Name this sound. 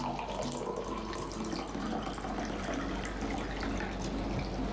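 pouring liquid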